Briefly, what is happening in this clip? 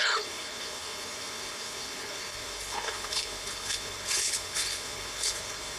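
Dry leaf litter and twigs crackling and snapping as someone walks barefoot and handles dry sticks: scattered crackles throughout.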